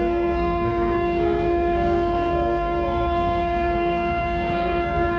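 Electric locomotive's air horn sounding one long, unbroken warning blast at a steady pitch, a chord of several tones, over a low rumble.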